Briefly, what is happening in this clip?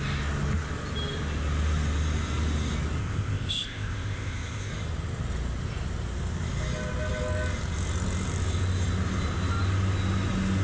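City road traffic heard from a bicycle: engines of passing vehicles rumbling.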